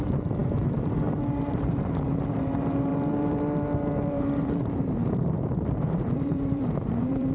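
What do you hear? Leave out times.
Sportbike engine heard onboard at speed.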